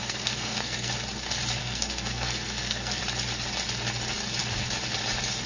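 Bánh xèo, a rice-flour batter pancake topped with shrimp and squid, sizzling steadily in oil in a hot skillet, over a steady low hum.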